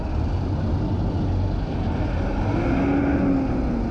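City street traffic, with a bus engine running close by in the lane alongside. A pitched engine tone comes up about halfway through and sinks slightly near the end.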